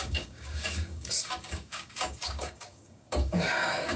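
Small clicks and knocks as an alloy brake lever clamp is worked along a bicycle handlebar against the rubber grip. Near the end comes a longer rubbing scrape as the grip is forced along and off the bar.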